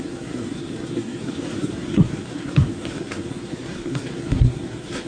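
Baseball cards being sorted by hand: a soft crackly rustle of card stock sliding across card stock, with three light taps as cards are set down.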